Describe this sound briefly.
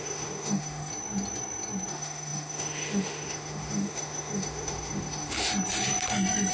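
Mini lathe running under a cut.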